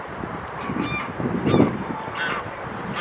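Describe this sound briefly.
Waterfowl calling.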